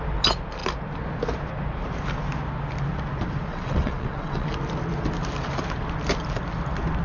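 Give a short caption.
Small loose items being rummaged through and handled.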